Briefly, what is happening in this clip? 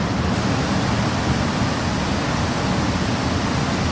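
Steady background noise: an even hiss over a low rumble.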